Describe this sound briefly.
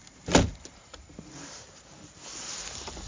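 Footsteps crunching in snow.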